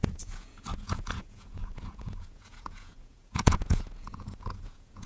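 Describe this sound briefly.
Computer keyboard typing and clicking in irregular bursts, with dull low thumps from the desk.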